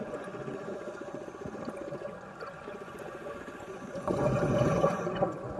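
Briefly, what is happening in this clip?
Scuba diver breathing through a regulator underwater: a rumbling burst of exhaled bubbles.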